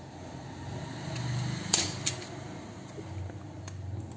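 Fingernails picking and scratching at the plastic shrink wrap on a smartphone box, with two sharp crinkling clicks about two seconds in. A steady low hum runs underneath.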